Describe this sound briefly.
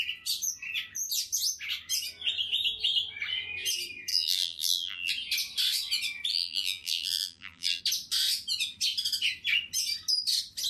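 Oriental magpie-robin singing nonstop in full voice: a rapid, unbroken run of loud, varied whistles and chattering notes, high-pitched throughout.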